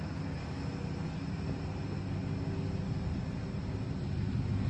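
Engine of a 4x4 running steadily at idle.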